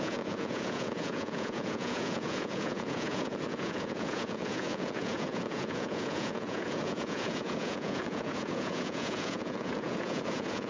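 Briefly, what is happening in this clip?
Fireworks display: a dense, unbroken crackle of many small bursting stars, steady in loudness, with no single big bang standing out.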